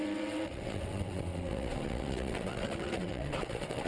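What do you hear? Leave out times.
Freshly built Mazda 20B three-rotor rotary engine of a race car, heard from inside the cabin under full throttle.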